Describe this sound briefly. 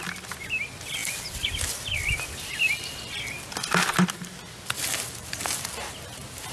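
A small hand weeding fork digging and scraping in a mulched flower bed.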